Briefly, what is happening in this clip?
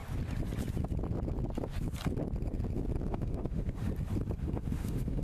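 Strong wind buffeting the microphone: a loud, steady low rumble with scattered short gusty crackles.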